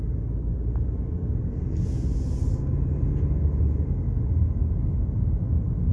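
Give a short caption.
Low, steady rumble of a car's engine and tyres heard from inside the moving car.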